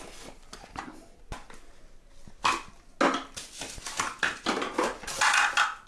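Unboxing handling noise: irregular rustling of packaging and light knocks and clicks of small boxes and items being picked up and set down on a tiled floor.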